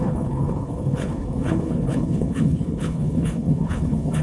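Ink pen scratching short hatching strokes onto drawing paper: quick, evenly spaced strokes, about two a second.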